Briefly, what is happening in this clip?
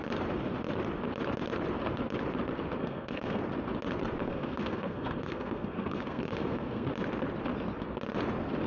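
Fireworks display.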